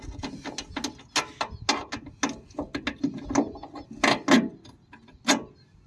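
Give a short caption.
Metal clicks and clanks from hands working the pulley and gearbox of a combine harvester's cutter drive.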